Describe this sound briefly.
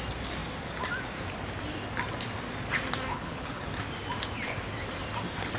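Outdoor ambience with scattered sharp clicks and faint, short animal chirps.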